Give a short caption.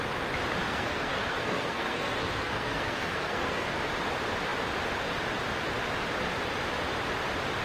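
Steady, even rushing outdoor ambience with no distinct events, the kind made by wind or distant water.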